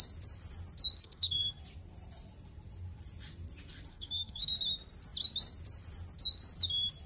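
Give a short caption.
Caged blerengan songbird singing.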